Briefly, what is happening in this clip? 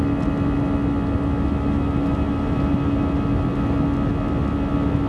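Jet airliner cabin noise during the climb after take-off.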